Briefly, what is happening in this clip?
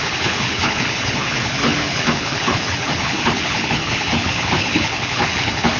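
HVLP paint spray gun hissing steadily as compressed air atomises paint onto a car bumper, with a few faint clicks.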